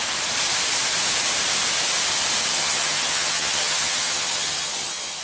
FengHuang Waterfall, Fenglin Township - Waterfall
Waterfall
Zoom H2n MS+XY +Sptial Audio
Hualien County, Taiwan, 14 December 2016, 12:31